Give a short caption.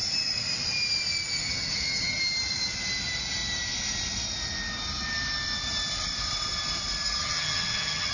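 Aircraft turbine whine, several high tones sliding slowly down in pitch over a steady low rumble.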